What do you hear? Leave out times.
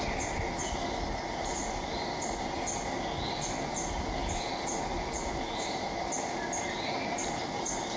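Woodland ambience: small birds calling.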